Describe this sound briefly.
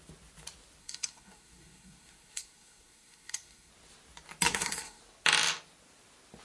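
Small metal clicks as an ER11 collet is pressed into and worked in its steel clamping nut by hand.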